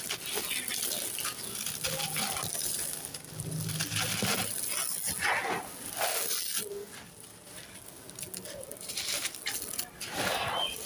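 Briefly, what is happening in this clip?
Dry, gritty sand-cement lumps crushed and crumbled by hand: irregular crunching and crackling with loose grains pattering down onto a sandy pile.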